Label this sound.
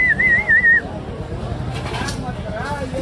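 whistling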